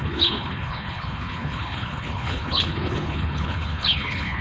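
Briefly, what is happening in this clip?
Small birds chirping.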